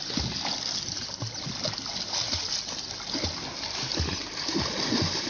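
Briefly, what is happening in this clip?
A swimmer splashing in the sea, arm strokes slapping the water at irregular intervals over a steady wash of water noise.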